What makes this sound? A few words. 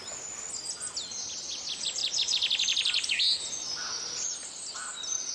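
birds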